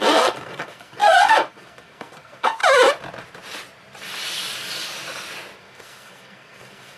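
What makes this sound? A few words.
cardboard box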